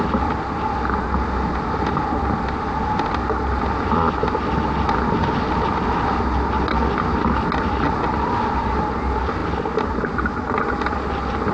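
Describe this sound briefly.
Airflow rushing past a hang glider in flight. A thin steady tone runs underneath, with scattered sharp ticks.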